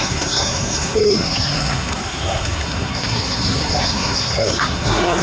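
Swamp ambience of insects and birds: repeated high chirping trills go on throughout over a steady low rumble. Short lower single-pitch notes come here and there, and a brief pitched call sounds about four and a half seconds in.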